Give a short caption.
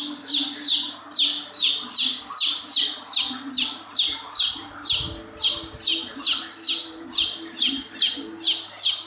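A chicken chick held in the hand peeping loudly.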